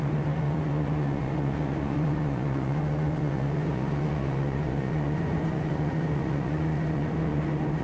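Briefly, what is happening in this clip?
Claas Jaguar self-propelled forage harvester running steadily at working speed while chopping corn silage: a loud, constant engine hum at one steady pitch over the rush of the cutterhead and crop flow.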